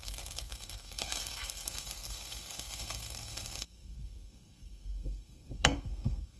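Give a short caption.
Hot fried rice sizzling as it is scooped with a plastic spatula.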